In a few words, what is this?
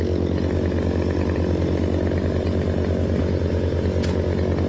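chainsaw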